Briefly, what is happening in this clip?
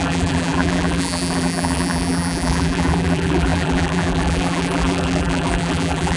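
Double-stack intermodal well cars of a Canadian National freight train rolling past on the rails: a steady, loud rolling noise of steel wheels on track.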